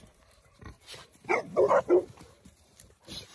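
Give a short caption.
Sixteen-week-old Cane Corso puppies barking, worked up at pigs across a fence. The barks come in quick runs with short pauses between.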